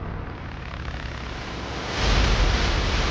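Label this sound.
rumble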